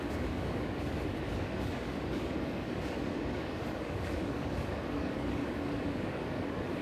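New York City subway car running on the track, heard from inside the car: a steady rumble of wheels on rail, with a low hum that fades in and out.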